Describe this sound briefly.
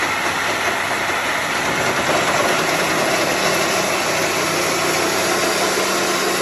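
Metal lathe running steadily as it cuts open the welded shell of an Aisin K114 CVT torque converter, a steady machining noise over a low motor hum.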